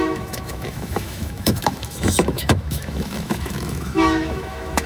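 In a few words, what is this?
train horn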